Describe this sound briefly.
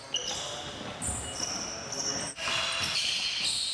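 A basketball bouncing on a hardwood gym floor during a game, with players' voices calling out, all echoing in the gymnasium.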